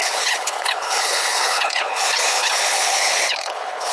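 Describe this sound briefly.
Electric drill spinning a rubber eraser wheel against a painted steel trunk lid to strip adhesive residue: a steady motor whine with short squeaks of the rubber rubbing on the panel.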